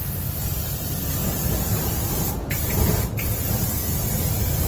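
Aerosol cooking spray hissing onto a hot grill grate over lit charcoal, where the oil flares up. One long spray with two brief breaks in the middle.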